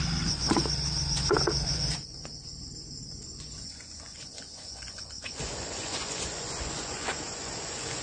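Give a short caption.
Steady high-pitched insect trilling, with scattered clicks and rustles.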